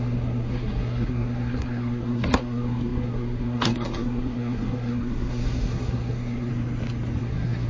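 Steady low mains hum from powered-on vintage television and test equipment on the bench, with a couple of faint clicks about two and a half and three and a half seconds in.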